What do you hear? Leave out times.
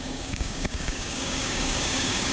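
Nissan Pathfinder's V6 engine idling with a steady hum.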